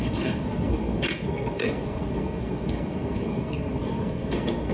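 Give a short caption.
Metal spoon clinking and scraping against a metal curry plate: a few sharp clinks.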